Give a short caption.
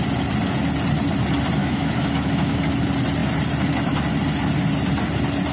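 Combine harvester running while harvesting rice: a loud, steady engine and threshing-machinery drone with a constant hum that does not change.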